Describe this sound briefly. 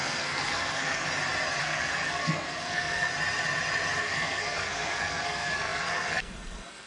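Steam hissing steadily from the standing narrow-gauge steam locomotive U46.101.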